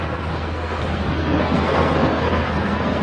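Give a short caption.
Sea surf washing against and breaking over rocks, a steady rush of water noise.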